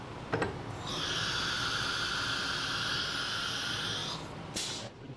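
Compressed air hissing from an HSD ATC spindle during an automatic tool change at the tool rack: a short pop, a steady hiss for about three seconds, then a brief sharp burst of air near the end.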